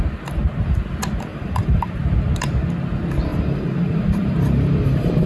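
Small plastic clicks and rubbing as a cracked plastic electric-fan switch case is pressed and held together in the hands, while its glued pieces set. A low rumble builds steadily toward the end.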